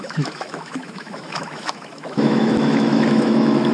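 Kayak paddle strokes splashing softly in lake water, then about two and a half seconds in a steady, droning motorboat engine hum sets in abruptly and holds.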